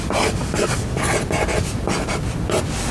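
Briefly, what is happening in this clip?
Pencil sketching on paper: quick, uneven scratching strokes, often several in a row, with short pauses between runs.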